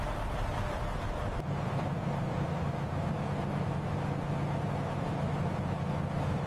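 Loaded logging truck driving at highway speed: a steady engine drone with road and wind noise. The deep rumble drops away about one and a half seconds in, leaving a steadier low hum.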